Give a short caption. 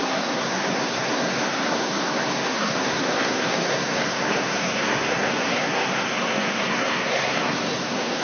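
Whitewater rapids of the Niagara River rushing: a loud, steady, unbroken noise of churning water.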